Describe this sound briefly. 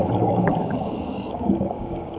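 Underwater sound of scuba breathing and bubbles, heard through a camera housing.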